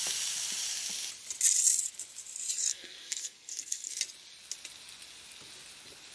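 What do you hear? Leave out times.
Vegetables sizzling in a cast-iron skillet over a charcoal shichirin grill.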